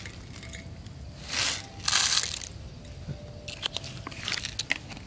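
Dry grain poured from a plastic bottle into a hand: two short rushing pours, then a run of light ticks and clicks as grains are scattered and the bottle is handled.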